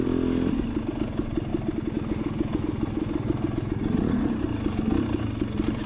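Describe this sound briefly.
Enduro dirt bike engine running under load, revving up and down continuously as the bike is ridden.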